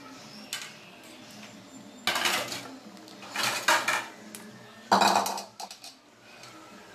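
Metal kitchen tongs clattering and scraping against a wok three times, over the steady sizzle of pizza rolls deep-frying in hot oil.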